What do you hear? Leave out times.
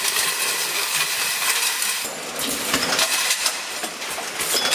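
Automatic jar filling and capping machine running: a steady mechanical hum with frequent sharp clicks and knocks as the star wheel indexes the jars and the capping heads work.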